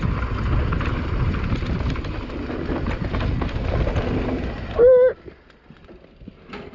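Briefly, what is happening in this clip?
Mountain bike rolling fast down a dry, dusty dirt trail: a steady rumble and hiss of knobby tyres on loose dirt, with wind on the microphone.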